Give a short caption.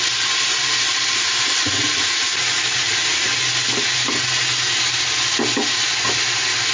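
Diced potatoes, onion and pointed gourd sizzling in oil in a frying pan, while a wooden spatula stirs them with scattered scrapes and knocks against the pan.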